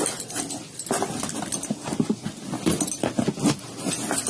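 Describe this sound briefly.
Cardboard shipping box being opened by hand.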